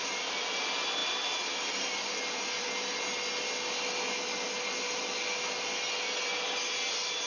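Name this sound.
vacuum cleaner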